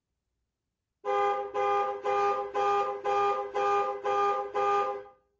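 Dodge Challenger's two-note car horn honking eight times in a steady, even rhythm, about two honks a second, starting about a second in.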